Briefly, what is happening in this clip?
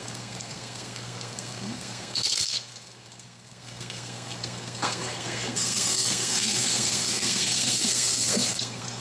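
Fish frying in oil in a skillet, sizzling steadily.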